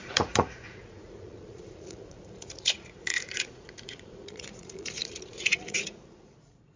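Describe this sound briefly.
An egg being cracked.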